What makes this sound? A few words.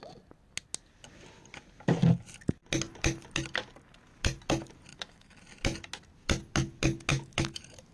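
scraping tool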